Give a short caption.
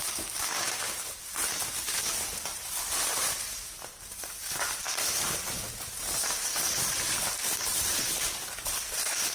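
A cardboard parcel being opened with a snap-off utility knife, with scattered scrapes and clicks of the blade and flaps.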